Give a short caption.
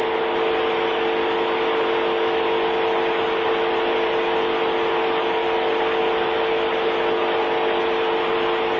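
A steady hum made of several fixed tones over a hiss.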